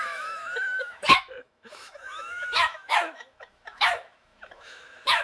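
Small white puppy barking: about six short, sharp barks at uneven intervals, opened by a longer wavering pitched sound.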